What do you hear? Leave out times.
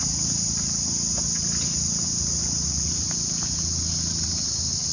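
A steady, shrill insect chorus.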